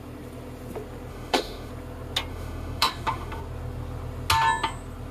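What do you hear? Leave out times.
Sledgehammer blows ringing on the steel track parts of a Case 450 dozer.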